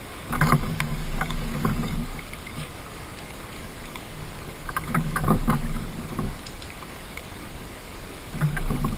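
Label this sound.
sparrow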